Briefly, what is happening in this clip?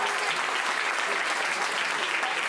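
Audience applauding.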